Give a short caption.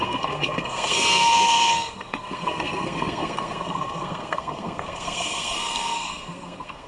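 Scuba regulator breathing heard underwater.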